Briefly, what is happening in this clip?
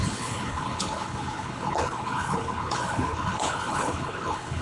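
A pot of chicken soup simmering, with a few sharp taps or ticks at irregular intervals over a steady low background.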